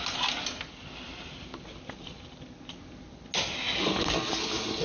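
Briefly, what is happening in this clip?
Rustling and small clicks of wires being handled.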